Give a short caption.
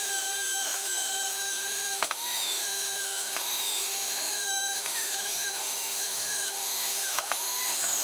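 Small electric rotary tool running with a wire brush wheel scouring a cast aluminium planer part. The motor's whine dips in pitch again and again as the wheel is pressed onto the metal, over a scratchy hiss.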